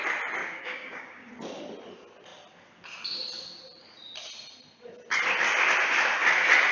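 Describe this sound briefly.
Spectators cheering and shouting as points are won in a table tennis match.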